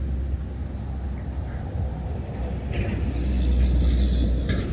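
Low, steady rumble of road traffic passing on a nearby bridge. About three seconds in, a brief higher hiss with a thin whine rises over it for under two seconds.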